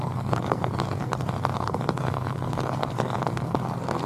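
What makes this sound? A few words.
rain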